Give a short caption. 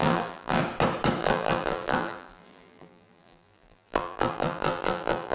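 A mallet striking the handle of a wide bevel-edged chisel, driving it down into a wooden block to chop out waste.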